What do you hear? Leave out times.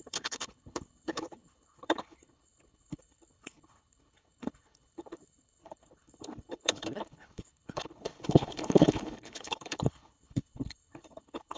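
Ratchet wrench with a 3/8-inch socket clicking in quick runs and clinking on metal as bolts are backed out of a lawn mower's belt cover, the loudest run late on.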